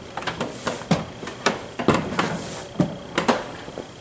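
Footsteps on wooden steps, a string of irregular knocks and thuds several times a second, as someone climbs up.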